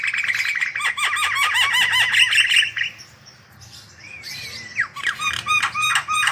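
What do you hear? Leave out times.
Javan myna (jalak kebo) singing.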